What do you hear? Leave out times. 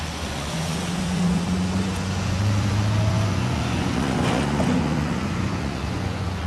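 Cars and an SUV passing close by on the road, one after another, over a steady low hum.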